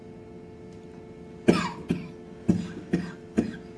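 A person coughing, five short coughs in two quick groups in the second half, over a faint steady hum.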